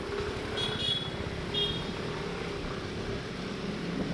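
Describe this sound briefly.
Busy road traffic.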